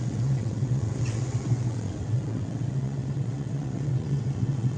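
Car driving, with a steady low engine and road rumble.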